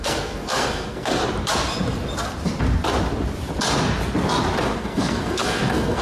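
Footsteps going down a staircase and then across a flagstone floor, about two sharp steps a second.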